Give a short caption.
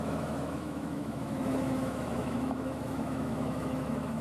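Loaded Hino dump truck's diesel engine running under load as the truck drives slowly past on a gravel road.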